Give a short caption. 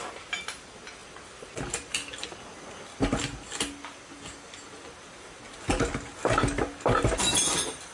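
Hammer blows on the metal of an old diesel engine by its flywheel: a dozen or so irregular metallic clanks, some left ringing.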